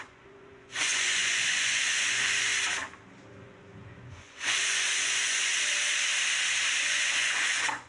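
Stovetop pressure cooker whistling: the weight on the vent lifts and steam hisses out loudly in bursts, one ending right at the start, then two longer ones of about two and three seconds with short quiet gaps between. This is the sign that the cooker has reached full pressure.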